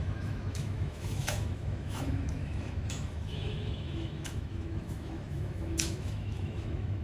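Close-up chewing of crisp green wax apple, with a handful of sharp, crunchy clicks spread through it, the loudest about five and a half seconds in.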